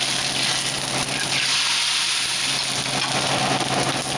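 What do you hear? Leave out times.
Dry mung bean noodles sizzling in hot oil in a frying pan as they puff up, surging several times as fresh handfuls go in and settling back to a steady sizzle between them.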